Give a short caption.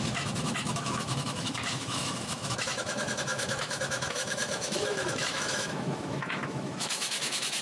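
A rotary brass wire brush on a power drill scrubbing paint-stripper residue off metal castings: a dense, rapid rasping.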